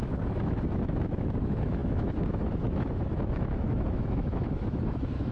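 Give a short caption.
Royal Enfield Classic 350's single-cylinder engine running steadily as the motorcycle rides along, mixed with heavy wind noise on the microphone.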